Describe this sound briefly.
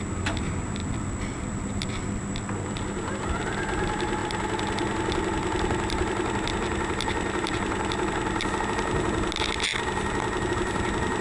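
Usha electric sewing machine running.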